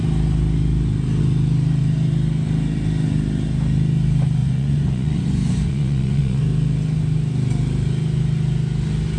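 Engine of a small ride-on double-drum roller running steadily at one even pitch as it compacts crushed asphalt.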